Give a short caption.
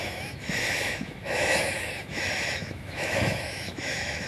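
A man breathing hard in a steady rhythm of in-and-out puffs while hiking under a heavy backpack.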